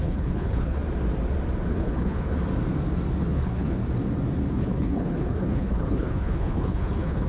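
Loud, steady rumbling of automatic car wash machinery heard from inside the car.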